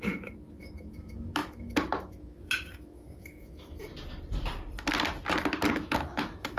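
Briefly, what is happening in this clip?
Light knocks and rustles of small items being handled in a plastic bucket.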